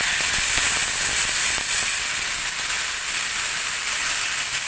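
Marinated beef slices sizzling steadily as they go into hot oil with browned garlic in a wok, with a few faint clicks in the first two seconds.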